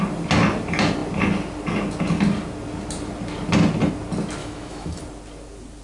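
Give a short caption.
Metal clanks and scraping as a brass denture flask is set into a screw flask clamp and the clamp's T-handle screw is turned down to press the acrylic dough.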